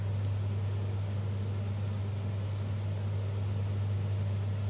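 Steady low hum over an even background hiss, unchanging throughout, with one brief faint high hiss about four seconds in.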